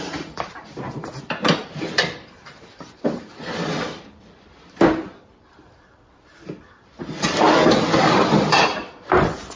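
Riding-mower cutting deck being pushed under the tractor, scraping over the concrete floor in several shoves with sharp metal clunks between them; the longest and loudest scrape comes about seven and a half seconds in.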